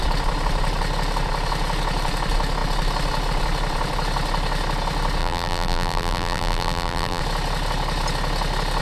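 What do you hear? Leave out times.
Bulldozer's diesel engine idling steadily close by.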